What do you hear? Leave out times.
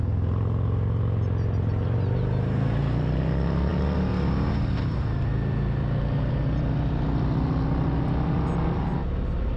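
Motorcycle engine pulling away under acceleration.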